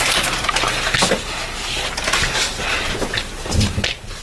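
Paper napkins rustling and crinkling as hands smooth them down and handle them, with a sharp tap about four seconds in.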